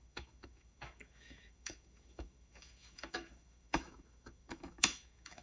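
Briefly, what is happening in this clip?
A plastic fan blade is being pushed and worked into the hub of a small USB mini ceiling fan, giving scattered light plastic clicks and taps.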